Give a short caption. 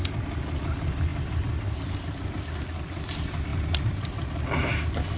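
Outboard motor of a small fishing boat running steadily at low speed, a low rumble.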